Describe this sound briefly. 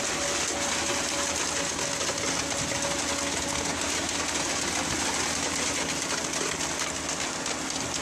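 Concrete pump truck's engine running steadily at a construction site, with scattered knocks and clanks over it.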